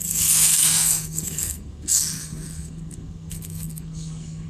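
Sheets of paper rustling and sliding onto a tile floor as two cards are laid down, loudest about half a second in, with a shorter rustle a second later and a few faint ones after. A faint steady low hum runs underneath.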